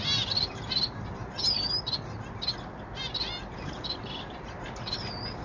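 Small aviary finches chirping: a quick, irregular string of short high calls, with a couple of higher sliding calls about one and a half seconds in.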